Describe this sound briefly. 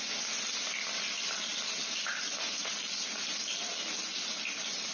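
Sliced onions frying in hot mustard oil in a kadhai.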